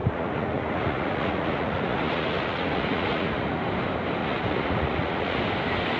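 Steady rush of a wide, muddy river in monsoon flood, with wind buffeting the microphone in a few low bumps.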